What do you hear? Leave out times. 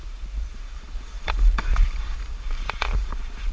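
Snowboard sliding down a groomed slope: the board hissing and scraping over the snow, with wind buffeting the action camera's microphone and scattered sharp clicks.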